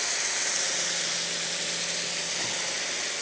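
Onion-tomato masala sizzling steadily in a non-stick pan, stirred with a spatula, just after a splash of water has been added to it.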